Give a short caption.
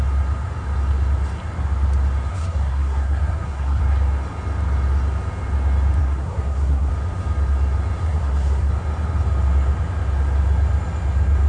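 Maine Central 600, a diesel freight locomotive, approaching slowly.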